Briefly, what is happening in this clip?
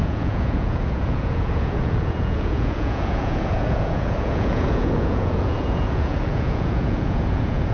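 Wind buffeting the microphone of a helmet-mounted GoPro Hero9 on a moving bicycle: a steady low rush.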